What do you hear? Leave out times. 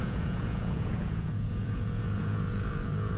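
Small mini bike engines running steadily.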